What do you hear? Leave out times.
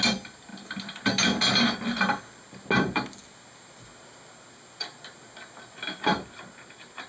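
Irregular metallic clicks, clinks and knocks as aluminium extrusion frame pieces and a bearing rail carriage plate are handled and fitted together.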